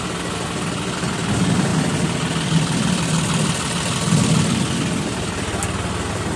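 A tractor's diesel engine idling steadily.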